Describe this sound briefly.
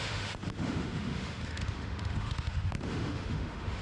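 Aerial fireworks display: shells bursting overhead in a dense, unbroken run of bangs and crackles.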